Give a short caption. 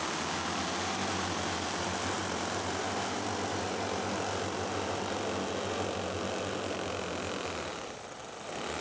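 The twelve 10 cc O.S. model engines of a 1:10 scale Dornier Do X RC flying boat running together on the ground as a steady, loud drone.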